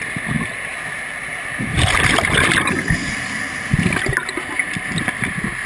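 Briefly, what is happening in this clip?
Scuba diver breathing through a regulator underwater.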